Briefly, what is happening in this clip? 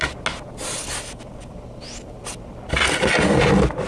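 Handling noise.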